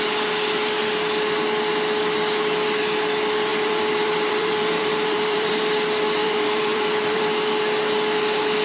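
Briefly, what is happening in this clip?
Air-fed paint spray gun hissing steadily over the even hum of its air supply while spraying paint.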